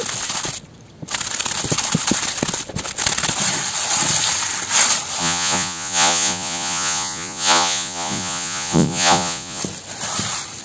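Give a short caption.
Flour and water being mixed and kneaded into dough in a glass bowl by a hand in a thin plastic glove.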